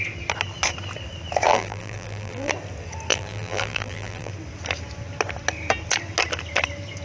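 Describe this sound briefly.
Snails and aromatics tipped into a hot frying pan over an open fire.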